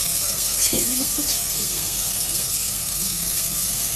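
Sliced onions and green chillies frying in hot oil in a steel pot, a steady sizzle.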